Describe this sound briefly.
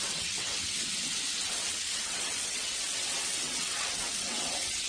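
Steam cleaner wand blasting steam: a steady, loud hiss that runs on without a break.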